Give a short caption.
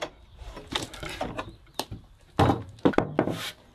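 Track saw, a plunge-cut circular saw riding a guide rail, cutting through a wooden formwork board.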